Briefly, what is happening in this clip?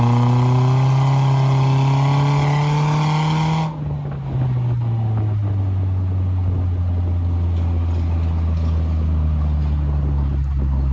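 Toyota Premio's engine revved through its custom-built exhaust.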